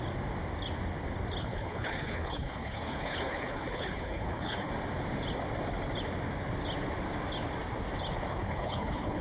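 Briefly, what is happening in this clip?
Steady outdoor background noise, like distant traffic.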